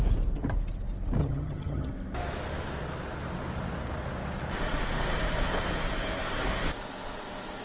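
Low rumble of engine and road noise from inside a moving vehicle, with a few knocks. After a cut about two seconds in comes the hiss of tyres and engine as an SUV drives past on asphalt, followed by more vehicle running sounds.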